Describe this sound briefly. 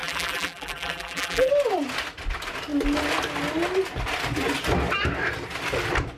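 Plastic bags of frozen food rustling and crinkling as they are handled and packed into a refrigerator's freezer drawer, with a few brief voice sounds.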